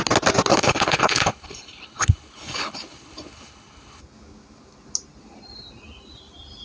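A sheet of painting paper being flexed and handled, crackling in a quick run of clicks for about two seconds, then a soft thump as it is laid down on the cutting mat.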